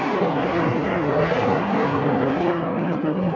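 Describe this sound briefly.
Ship-launched Tomahawk cruise missile lifting off.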